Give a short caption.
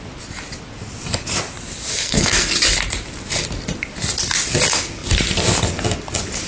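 A sheet of paper being folded and creased by hand into a paper airplane: quiet, intermittent rustling and crinkling.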